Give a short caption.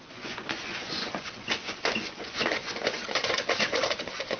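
Gloved hands working at a car engine's distributor and spark plug wires.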